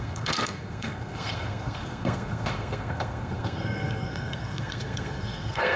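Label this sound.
brake caliper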